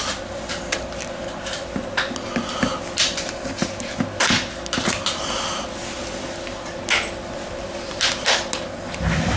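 A thin opening pick prying and sliding along the seam of a Huawei P Smart 2019's back cover. Irregular small clicks and scrapes, a few sharper snaps among them, over a faint steady hum.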